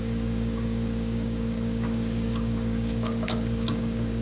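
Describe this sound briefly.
Steady electrical hum.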